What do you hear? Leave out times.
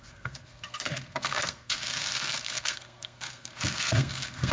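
Plastic sheeting crinkling and rustling as it is spread and smoothed out by hand on a wooden workbench, with a few sharp knocks of wood on the bench.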